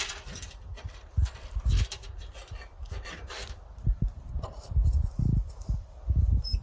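A piece of wood scraping and knocking against the burning hardwood pellets and metal fire box of a wood-pellet pizza oven as the fire is stoked, in irregular strokes.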